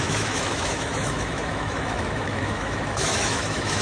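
Steady background noise, a hiss with a low hum beneath it, with one short burst of louder noise about three seconds in.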